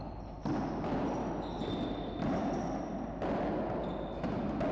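Padel rally: the ball being struck by paddles and bouncing off the court and glass walls, about one sharp hit a second, each with a short echo.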